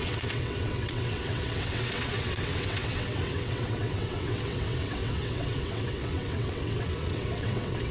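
Steady hiss of a pot of water boiling on the stove, with a few faint clicks.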